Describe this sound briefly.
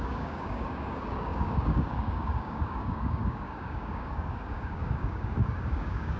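Road traffic on a wide multi-lane city street: a steady rush of cars and tyres that swells and fades as vehicles pass.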